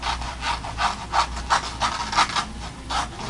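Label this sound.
scissors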